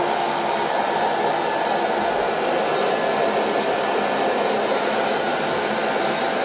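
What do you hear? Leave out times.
ILIFE V50 robot vacuum cleaner running steadily as it vacuums a carpet, a constant whirring hum of its suction motor and brushes.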